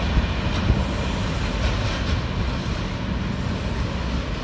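Container freight train wagons rolling away over the rails, a steady low rumble that slowly fades.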